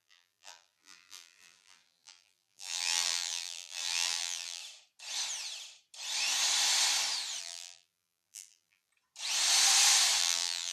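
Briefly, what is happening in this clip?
Dorkel DRD-500-2 500 W corded impact drill running with no load in about ten short trigger pulls, each spinning up and coasting down.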